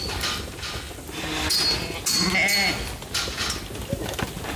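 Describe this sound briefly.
Metal sorting-gate panels clanking and rattling several times as sheep are pushed through.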